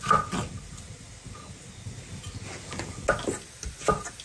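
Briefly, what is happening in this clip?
Knife chopping on a cutting board.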